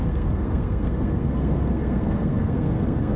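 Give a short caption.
Airbus A320-200's jet engines at takeoff thrust heard inside the cabin during the takeoff roll.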